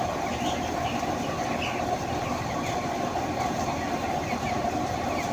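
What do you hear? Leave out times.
A dense flock of thousands of broiler chickens in a broiler house: a steady, unbroken din of many birds with countless short cheeps over it.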